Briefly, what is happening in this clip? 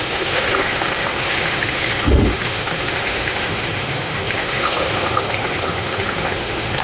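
Eggplant slices deep-frying in a pot of hot oil: a steady, vigorous sizzling hiss.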